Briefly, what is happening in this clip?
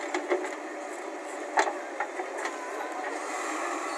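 JCB backhoe loader engine running steadily as the backhoe arm digs and swings. Several sharp metallic clunks and knocks come over it.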